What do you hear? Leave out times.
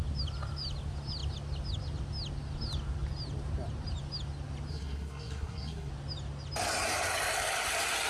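Small birds chirping in quick, short, high notes over a steady low hum.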